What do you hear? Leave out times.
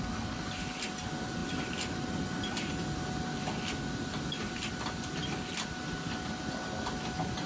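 Glass-bottle filling and aluminium screw-capping machine running with a steady mechanical hum and a thin high whine.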